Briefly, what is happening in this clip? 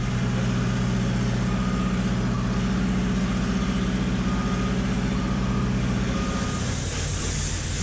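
Heavy engine running steadily.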